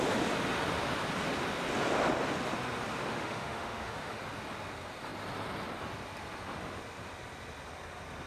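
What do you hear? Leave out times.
Honda CBR600F3 sport bike's inline-four engine revving up through the gears in a string of rising sweeps.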